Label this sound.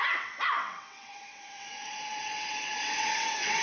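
dog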